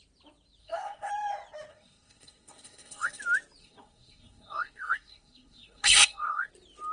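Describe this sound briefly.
Rose-ringed parakeet calling.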